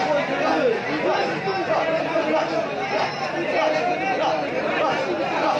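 Many men's voices talking and calling out at once: the chatter of a large crowd of spectators.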